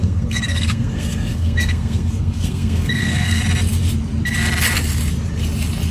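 Garrett Pro Pointer pinpointer buzzing in four short bursts as it is swept through loose soil, alerting to a buried metal target.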